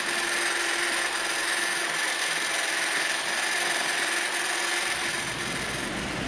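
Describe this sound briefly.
HO-scale model train running on its track: a steady whir of a small electric motor with wheel and rail noise.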